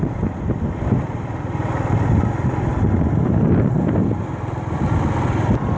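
A vehicle's engine and road noise, heard while riding along, with wind rushing over the microphone.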